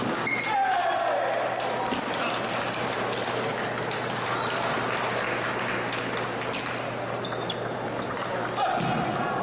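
Celluloid-free plastic table tennis ball clicking off rubber paddles and the table during a fast rally, sharp ticks coming one after another, with voices carrying around a large echoing hall.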